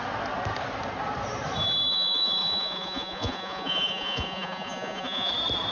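Volleyball gym din: voices in the hall and sharp thuds of balls being hit and bounced, with three high, steady whistle-like tones of about a second each, the loudest about one and a half seconds in.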